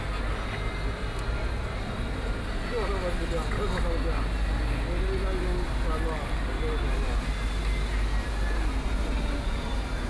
Lu Xun Park, Shanghai - Walk in the park
Many people chorus together, Amusement mechanical sound, Binaural recording, Zoom H6+ Soundman OKM II
23 November, 11:53